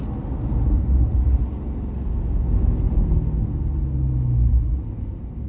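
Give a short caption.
Porsche sports car's engine and tyre noise heard from inside the cabin while driving slowly behind other cars.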